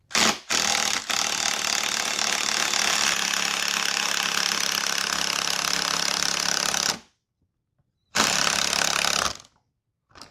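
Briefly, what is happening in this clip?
Cordless 19.2-volt impact driver spinning a stuck fuel-tank bolt together with its nut insert, which turns freely in the plastic tank, so that friction heats the insert loose.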